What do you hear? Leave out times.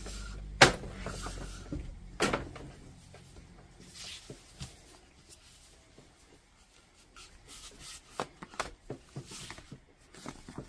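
Two short bursts of a power tool running.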